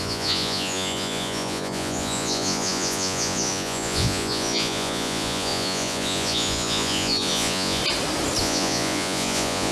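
Great spotted woodpecker chicks calling from the nest hole in fast, repeated trains of high chirps, faint against woodland ambience. There is a soft low thump about four seconds in.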